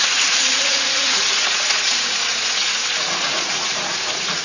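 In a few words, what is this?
frying pan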